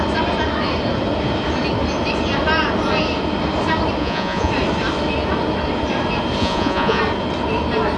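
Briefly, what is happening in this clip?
Singapore MRT train heard from inside the carriage, running steadily along the track with a continuous rolling noise and a few steady whining tones.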